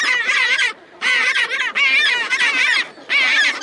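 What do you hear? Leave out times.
Penguins calling in a colony: a run of quavering, braying calls, one after another with short breaks between them.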